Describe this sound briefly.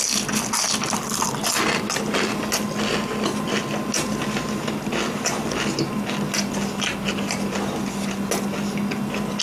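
Close-miked chewing and crunching of battered, fried sticky-rice sweet-and-sour pork.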